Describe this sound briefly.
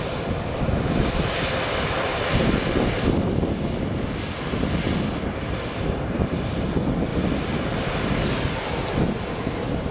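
Sounder commuter train running by on curving track.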